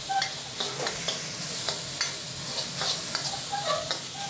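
Minced pork with pounded chili and garlic sizzling in a hot wok while a metal spatula stirs and tosses it, scraping and clicking against the pan about two or three times a second. The garlic and chili, fried until fragrant and turning golden, are being mixed into the cooked pork.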